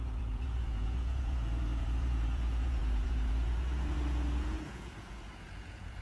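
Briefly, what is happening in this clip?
Heavy earthmoving machinery's diesel engine running.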